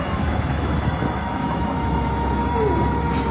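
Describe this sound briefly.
Komatsu GD705A motor grader's diesel engine running steadily as the grader drives down off a lowboy trailer.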